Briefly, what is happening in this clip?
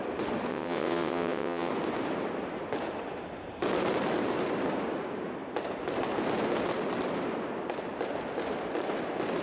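Fireworks display: rapid, near-continuous bangs and crackling from bursting shells, coming in waves.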